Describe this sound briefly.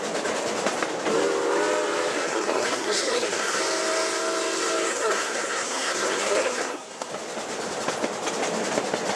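Rolling rumble and clickety-clack of a passenger car riding behind a steam locomotive.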